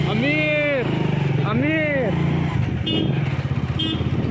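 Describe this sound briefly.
Motorcycle engine running at a steady speed while being ridden.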